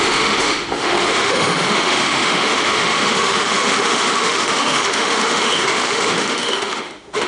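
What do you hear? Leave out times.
Wooden goat-powered treadmill and the washing machine belted to it, run by hand, clattering rapidly.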